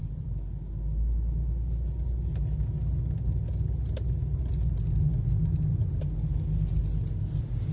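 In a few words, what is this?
car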